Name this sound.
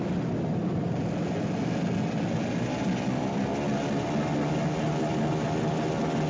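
motorcycle engine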